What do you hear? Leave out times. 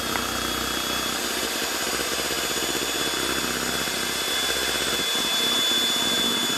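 Lord Eagle electric hand mixer running steadily with a high motor whine, its beaters whisking a foamy egg-yolk, milk and flour mixture in a stainless steel bowl.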